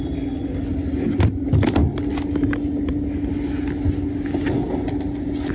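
Motor vehicle engine running at a steady pitch while on the move, with a few loud thumps about one and a half seconds in and again near the end.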